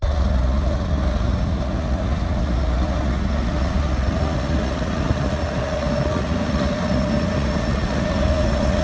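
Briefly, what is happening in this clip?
Diesel engine of a 2003 Caterpillar CB634D double-drum vibratory roller running steadily as the machine drives.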